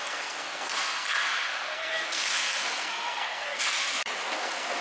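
Inline hockey play on a rink floor: repeated rushing, scraping noise of skates and sticks as players skate, with voices calling faintly underneath.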